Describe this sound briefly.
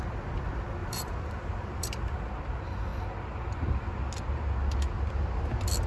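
Hand ratchet clicking in short, irregular strokes on engine bolts.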